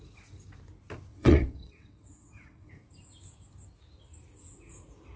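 A sharp thump about a second in, just after a smaller knock, against faint bird chirps.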